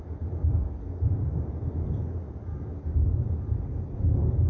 Soundscapes > Nature
Thunderstorm From Indoors
thunderstorm, from indoors, near a window.